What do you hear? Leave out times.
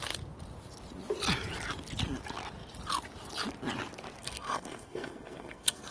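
Crunchy nugget-style 'hospital' ice chewed right at the microphone: a string of irregular sharp crunches.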